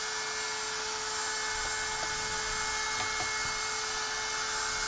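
An electric motor, a shop machine or power tool, running steadily: an even whine with a hiss over it.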